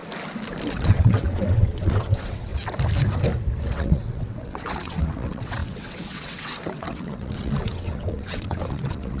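Single-blade paddle strokes splashing and pulling through the water beside a canoe, with wind noise on the microphone, strongest for a couple of seconds near the start.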